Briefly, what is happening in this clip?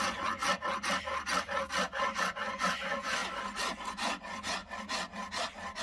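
A steel hand file rasping across a hard ebony handle in rapid, even strokes.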